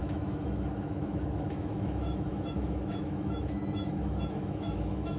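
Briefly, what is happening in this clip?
Operating-theatre background: a steady hum over low noise from the equipment.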